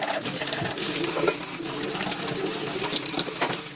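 Tap water running into a stainless steel sink while dishes are rinsed by hand, with a few sharp clinks of a steel tumbler and plates against the sink, one about one and a half seconds in and another near the end.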